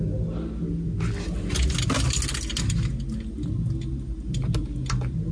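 Car keys jangling on their ring as the ignition key is turned, switching the ignition back on mid-programming, about one and a half seconds in, followed by a few sharp clicks over a low steady hum.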